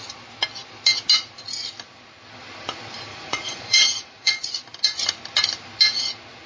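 Sharp, irregular clicks and light knocks as small containers of ground spice are tipped and tapped against the rim of a plastic mixing bowl, about a dozen in all.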